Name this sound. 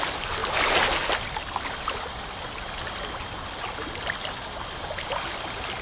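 dental suction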